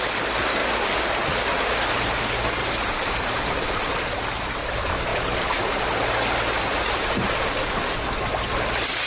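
Sea water rushing and splashing along a sailboat's hull under way. Near the end there is a louder splash of water lasting about a second and a half.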